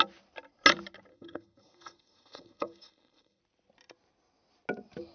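Long-handled bark-peeling tool striking and prying at the bark of a log: a string of sharp, irregular knocks, each with a short ring, the loudest about half a second in and another cluster near the end.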